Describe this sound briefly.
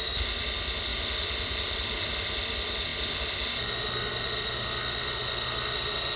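1953 Delta Rockwell Homecraft drill press running, its repulsion-induction motor and belt-driven spindle giving a steady hum and whine, a little rough, while a twist bit drills into a pine board.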